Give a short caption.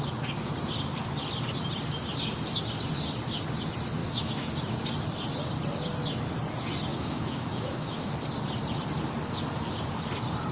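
Outdoor ambience: a steady high-pitched hiss over a low rumble, with many short, faint chirps scattered throughout.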